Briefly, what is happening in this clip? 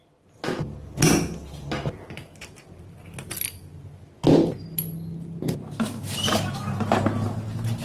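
Irregular clinks and knocks of metal parts and a socket wrench being handled as a starter motor is taken apart by hand.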